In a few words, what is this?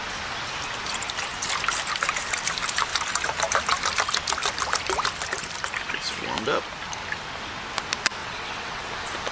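pouring water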